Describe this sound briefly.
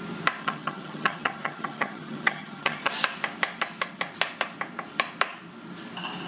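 Cleaver chopping raw peeled shrimp into a paste on a wooden cutting board.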